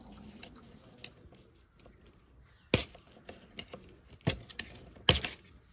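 Sharp metal-on-metal clinks and knocks as the Bendix drive parts of a vintage starter motor are worked off its shaft: a few light ticks, then three loud sharp knocks in the second half.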